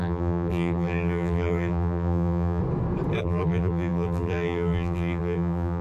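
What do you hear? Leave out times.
Steady road and engine noise of a car driving at motorway speed, heard from inside the cabin, with conversation going on over it.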